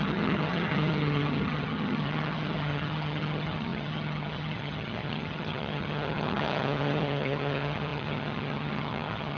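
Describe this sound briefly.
Steady rush of running, splashing water from the aquarium's filter and aeration.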